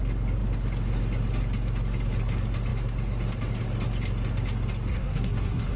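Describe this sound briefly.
Fishing boat's engine running steadily with a loud, even, low drone.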